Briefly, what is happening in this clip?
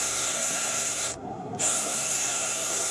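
Small electric pump on a model tanker trailer whining steadily as it pumps water out through a hose.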